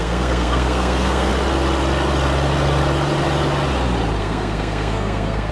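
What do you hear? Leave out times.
Mercedes-Benz O-500M city bus engine, heard from inside the bus, pulling under load with a deep, raspy note from a holed exhaust.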